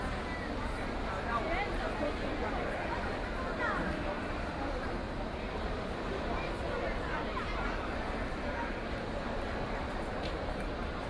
Tamkang University, New Taipei City - Swimming Competition
Swimming Competition, Elementary school swim race, Sitting in the audience of parents and children, Binaural recordings, Zoom H6+ Soundman OKM II